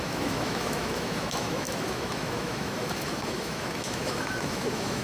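Ballpark ambience between pitches: a low murmur of a sparse crowd, with a single sharp click about one and a half seconds in.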